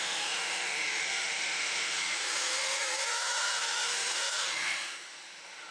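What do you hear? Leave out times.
Husqvarna T540 XP top-handle two-stroke chainsaw running at high revs as it cuts through a maple trunk, its engine speed dipping and picking back up several times as the chain loads in the wood.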